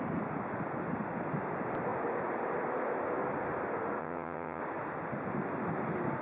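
Wind buffeting the microphone: a steady, gusty rushing noise.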